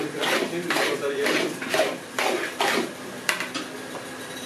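Metal scraper scraping and stirring thick khoya against the side of a large brass pan, strokes about twice a second. The strokes stop about three and a half seconds in.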